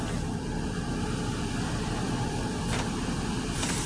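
Steady low hum inside a stationary car's cabin, with the engine or climate fan running. A short soft breath out comes just before the end as smoke is exhaled.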